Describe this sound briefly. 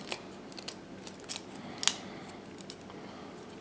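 Plastic Transformers figure being transformed by hand: irregular small clicks and snaps of its plastic joints and panels as wings and limbs are folded.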